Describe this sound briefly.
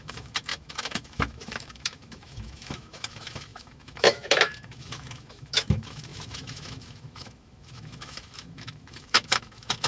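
Unpacking a dust collector from a large cardboard box: cardboard and plastic wrapping rustle, with irregular knocks and clatter as parts are lifted out and set down on the workbench.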